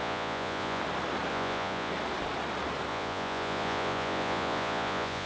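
Steady heavy rain falling, an even, unbroken wash of noise.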